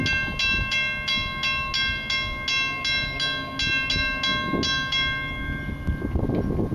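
Railroad crossing bell ringing, about three strikes a second, each strike leaving a lingering tone, while the crossing gates lower. The ringing stops about five and a half seconds in, once the gate arms are down, leaving a low rumbling noise.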